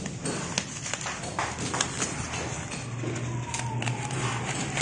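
A knife slitting and pulling at the plastic wrapping and tape of a parcel: scattered crackles and ticks. A steady low hum joins about three seconds in.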